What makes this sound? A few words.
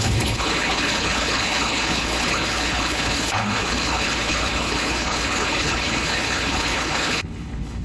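water tap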